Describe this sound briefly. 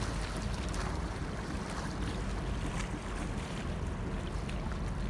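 Wind buffeting the microphone over choppy harbour water, with waves lapping and a boat's engine giving a steady low rumble.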